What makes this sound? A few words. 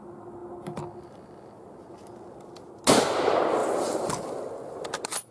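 rifle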